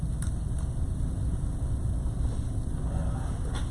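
Steady low rumble of background room noise, with two faint clicks about half a second and a second in.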